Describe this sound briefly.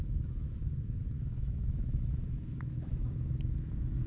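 An engine running steadily at idle, a low, even rumble.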